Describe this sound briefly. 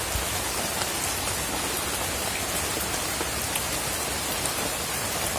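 A steady, even hiss with a few faint ticks and pops scattered through it.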